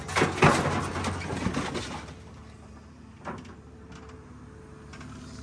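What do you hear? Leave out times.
Excavator bucket crushing a scrapped car body.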